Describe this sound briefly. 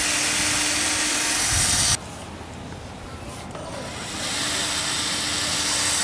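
Cordless drill spinning a foam polishing pad loaded with rubbing compound over a plastic headlight lens: a steady hiss with a faint motor hum.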